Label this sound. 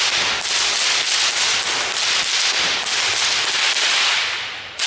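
whip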